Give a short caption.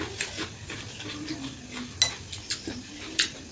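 Eating by hand from metal plates: scattered faint, sharp clicks and taps, about a dozen, of fingers and food against the plates, with chewing.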